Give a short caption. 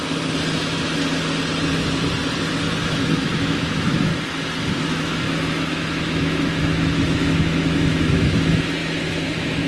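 Single-cylinder diesel engine of a Kubota two-wheel walking tractor running steadily under load as it hauls a trailer of rice sacks up a dirt slope, with a low rumble and a steady hum.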